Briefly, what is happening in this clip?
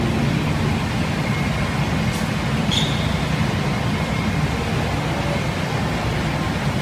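Steady low machine hum with a few faint scattered clicks.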